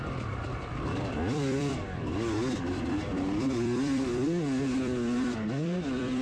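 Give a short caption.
Yamaha YZ250 two-stroke dirt bike being ridden hard.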